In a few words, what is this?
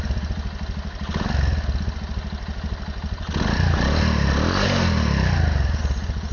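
motorcycle engine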